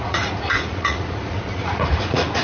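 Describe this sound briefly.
Cutlery clinking and scraping against a dish while eating.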